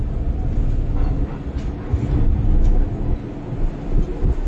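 Inside an MTR Island Line M-Train car pulling away from the platform: steady low rumble of the running gear, with a constant hum and a few light clicks from the wheels.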